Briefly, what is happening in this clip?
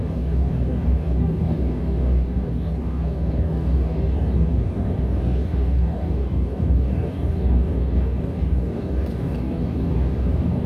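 De Havilland Dash 8 Q400's Pratt & Whitney PW150A turboprop engines running, a loud steady low propeller drone heard from inside the passenger cabin.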